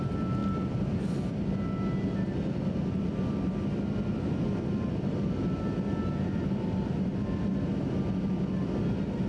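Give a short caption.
Cabin noise of a Boeing 737-800 taxiing, its CFM56 turbofans at idle thrust: a steady rumble with a hum.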